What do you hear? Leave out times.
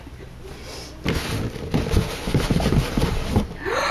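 Cardboard doll box being opened by hand.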